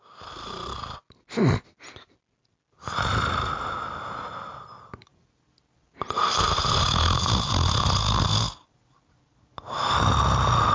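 A person snoring: four slow breaths about three seconds apart with silent pauses between, the later ones with a low rattle. A short falling swoop comes between the first two breaths.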